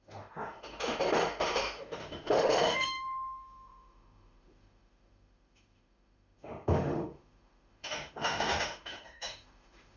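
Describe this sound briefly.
Glass jars and kitchenware clattering and clinking while a smaller jar is picked out.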